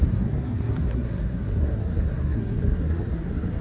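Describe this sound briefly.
Steady low rumble of distant traffic, with wind on the microphone.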